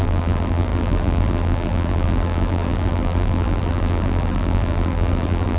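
Steady low electrical hum of reef-aquarium pumps running, with an even hiss over it. It starts abruptly a moment in, right after a brief click at the very start.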